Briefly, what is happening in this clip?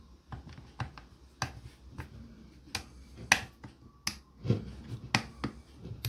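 Screwdriver working the screws of a small router's base plate: about ten sharp metal clicks and taps at uneven intervals.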